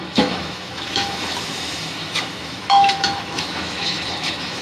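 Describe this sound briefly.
A spoon knocks several times against a metal cooking pot, three of the knocks loud and ringing briefly, over a faint sizzle of masala frying in oil as boiled chickpeas are added.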